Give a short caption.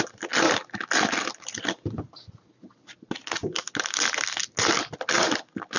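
Foil wrappers of Panini Prizm basketball card packs being torn open and crinkled, one pack after another, in about five bursts of crackling with short pauses between.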